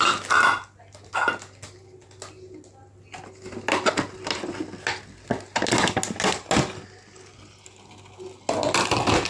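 Plastic bag and plastic containers being handled: scattered bursts of crinkling rustle with light clicks and knocks, in three or four spells separated by quiet gaps.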